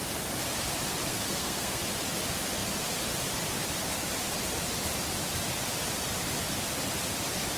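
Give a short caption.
Water pouring down a stepped stone cascade at close range: a steady, even rush of falling water with no let-up.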